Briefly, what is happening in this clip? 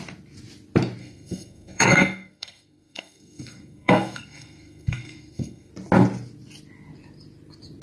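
Rolling pin knocking and clattering on a wooden board while dough is rolled out thin.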